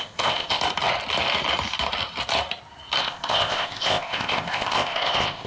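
Hand-crank stainless-steel coffee grinder being turned, its burrs crunching whole coffee beans in an uneven, gritty run of crackles with a brief lull partway through.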